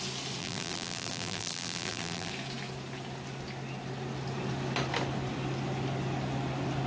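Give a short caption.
Hot oil poured from a small saucepan sizzling as it hits steamed snapper topped with chopped green onions, the Chinese steamed-fish finishing step.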